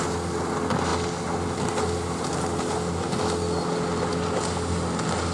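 A steady low engine hum with several held tones, under an even hiss of wind or water noise, with a few faint clicks.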